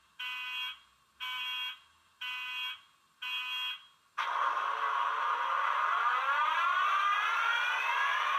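Soundtraxx Econami sound decoder playing a Class 66 diesel start-up through a model locomotive's small speaker. Five short warning beeps come about a second apart, then the engine starts about four seconds in and its pitch climbs steadily as it runs up.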